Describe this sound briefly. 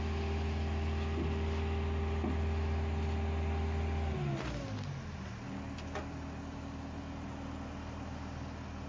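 Diesel engine of a JCB 260T compact track loader running steadily under throttle, with a few metal clanks as its tracks climb the steel trailer ramps.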